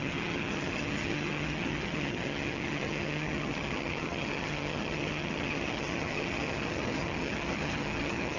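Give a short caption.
Steady road traffic: cars and other vehicles passing on a street.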